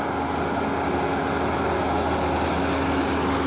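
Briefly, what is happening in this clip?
Steady rush of wind and road noise while cycling along a road, with an oncoming lorry's engine drone growing slowly louder.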